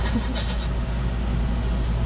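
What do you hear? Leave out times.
Steady engine and road drone inside a following car's cabin, with the KTM 360 supermoto's exhaust ahead.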